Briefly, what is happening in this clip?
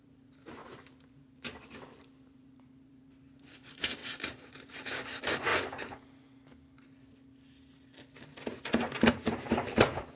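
Knife blade slicing and scraping through packing tape along the seam of a cardboard box, in a few separate rasping strokes: short ones early.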